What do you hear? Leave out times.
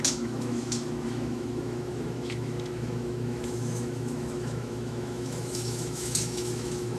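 A steady low hum runs throughout, with a few brief sharp rustles and clicks, about five scattered through, from a kitten moving among the branches and ornaments of a Christmas tree.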